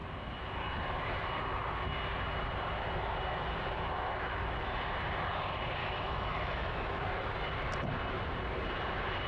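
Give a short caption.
Airbus A330 KC2 Voyager's twin Rolls-Royce Trent 700 turbofans running at taxi power: a steady jet rumble and hiss with a faint high whine.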